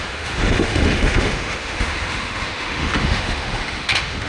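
Severe storm wind gusting over the phone's microphone in uneven low rumbles, with a brief click about four seconds in.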